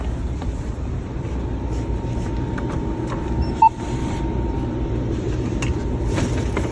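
Self-checkout barcode scanner giving a single short beep about three and a half seconds in as an item is scanned, the loudest sound, over a steady low hum of store background noise.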